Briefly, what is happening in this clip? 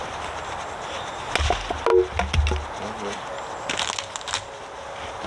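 Wood being chopped: about a dozen sharp, irregularly spaced knocks, some coming in quick pairs.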